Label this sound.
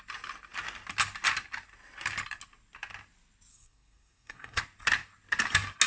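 toy truck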